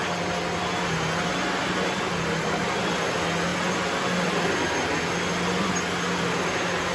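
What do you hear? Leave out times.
Shark upright vacuum cleaner running steadily while it is pushed back and forth over carpet: a steady motor hum under an even hiss of air.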